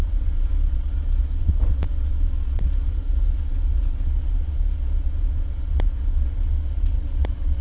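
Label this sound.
rumble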